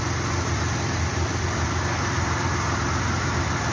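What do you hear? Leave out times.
Nissan RB20E straight-six engine idling steadily, a deep, even hum with no revving.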